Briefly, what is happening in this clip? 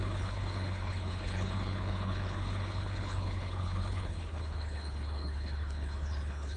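Komatsu D53A crawler bulldozer's diesel engine running steadily while it pushes soil with its blade.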